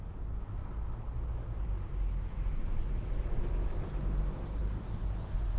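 Bicycle in motion: a steady low rumble of tyres rolling and wind buffeting the microphone.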